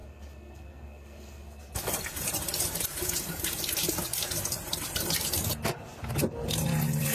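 Kitchen tap water splashing into a foldable electric kettle's stainless-steel pot as it is rinsed and filled, starting about one and a half seconds in, with a few knocks of the pot, and louder near the end.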